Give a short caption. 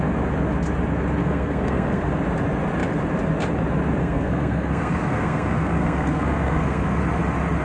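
Loud steady cabin noise inside an Airbus A320 airliner.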